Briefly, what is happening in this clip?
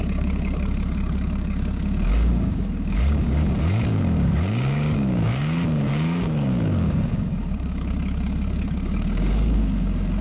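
Chevrolet 250 straight-six boat engine idling.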